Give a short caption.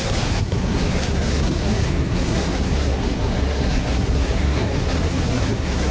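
Fast-flowing floodwater rushing and churning over a road, a steady loud wash of water noise, with wind rumbling on the microphone.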